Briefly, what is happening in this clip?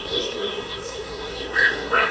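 Birds chirping and calling: many quick, high, falling chirps in a run.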